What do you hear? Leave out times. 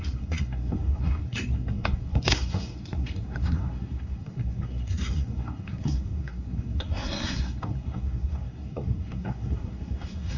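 A person eating close to the microphone: chewing.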